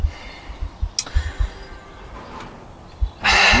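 Low, irregular rumble on the microphone with a single sharp click about a second in, then a loud breathy exhale near the end, just before speech.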